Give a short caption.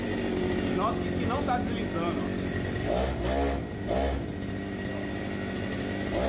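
Small two-stroke brushcutter engine, mounted on a bicycle with its drive shaft pressed against the rear tyre as a friction drive, running while being tested for slip. The throttle is worked up and down.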